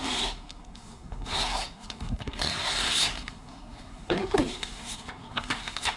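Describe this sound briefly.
Paper rustling and rubbing as printed sheets are handled and pressed into a spiral-bound notebook, in short irregular strokes.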